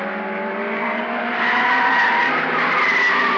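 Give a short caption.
Touring cars racing, their engines rising in pitch as they accelerate, with tyres squealing. The sound changes abruptly several times, as if cut between shots.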